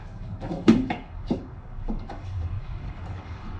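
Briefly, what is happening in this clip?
A strut tower bar being handled and set down over the engine for a test fit: a series of short knocks and clunks of metal parts.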